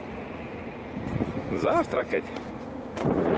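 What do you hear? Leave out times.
Steady wind noise on the open upper deck of a cruise ship.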